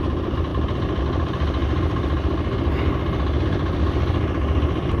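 Small engine on a wooden boat running steadily at idle, a dense, even chugging with a strong low end.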